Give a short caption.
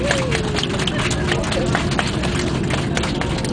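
Airbus A310-300 cabin noise heard from a window seat as the airliner rolls on the runway after landing: a steady low rumble of engines and rolling wheels.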